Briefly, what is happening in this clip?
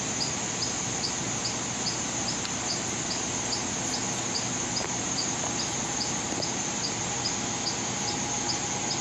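Steady whirring hum and rush of a fan running.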